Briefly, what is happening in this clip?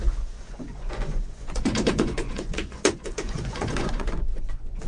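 Close rustling, scuffing and knocking as a fish is handled right next to the microphone, over a steady low wind rumble on the mic. A few short, low hum-like sounds are mixed in.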